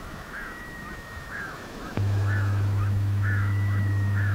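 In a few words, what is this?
bird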